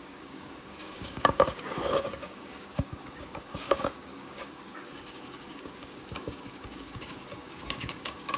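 Kitten's claws scratching and batting at an empty cardboard toilet-roll tube, in short scattered bursts of scratches and taps, the loudest cluster about one and a half to two seconds in and another near the end.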